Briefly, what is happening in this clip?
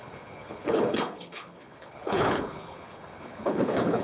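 Rear lid of a pickup truck canopy being unlatched, lifted by hand and propped on a stick: a few sharp latch clicks and a series of clunks and rattles.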